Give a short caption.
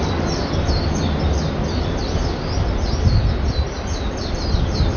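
Steady rush of small waves washing onto a sandy beach, with many birds chirping over it throughout.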